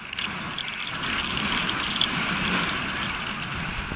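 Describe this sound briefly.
Mountain bike rolling fast down a dirt singletrack.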